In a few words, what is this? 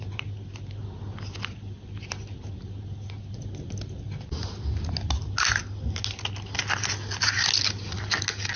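foil wrapper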